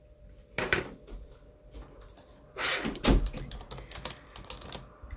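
Irregular taps and clicks of fingers on the phone that is recording, with a heavier handling knock about three seconds in.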